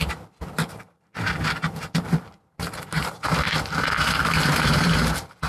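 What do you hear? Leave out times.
Plastic pry tool scraping and levering under a glued-in MacBook Pro battery cell.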